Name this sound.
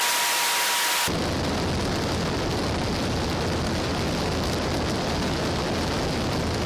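airplane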